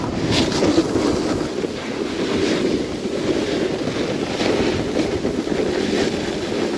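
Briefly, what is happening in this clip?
Wind rushing over the microphone during a fast descent on a piste, with edges carving and scraping on packed snow.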